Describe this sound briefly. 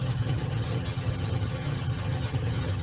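Electric potter's wheel running with a steady low hum as the wheel head spins.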